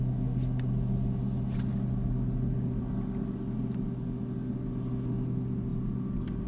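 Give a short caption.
Bass boat's bow-mounted electric trolling motor running with a steady hum, with a few faint clicks over it.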